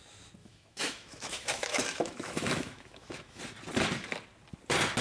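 Rummaging through new parts: plastic packaging crinkling and rustling, with a couple of louder knocks near the end.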